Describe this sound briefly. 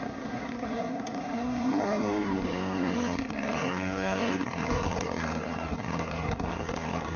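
Single-cylinder two-stroke DLE-55 gas engine turning a 22x8 propeller on a 30% scale Yak 54 model airplane in flight.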